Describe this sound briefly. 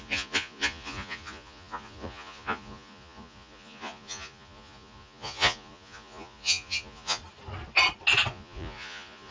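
Wooden spoon stirring a thick vegetable sauce in a stainless steel saucepan, with scattered knocks and scrapes against the pan.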